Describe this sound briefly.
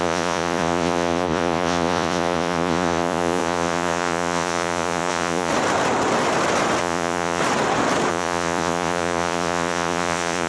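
Steady rush of wind and road noise on the microphone of a camera mounted on a moving motorbike, holding an even level without change.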